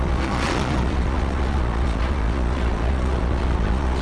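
Crane truck's diesel engine running steadily with a low rumble while it holds an engine on its hook, with a brief rushing hiss about half a second in.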